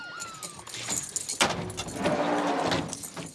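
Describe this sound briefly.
Ambulance siren winding down.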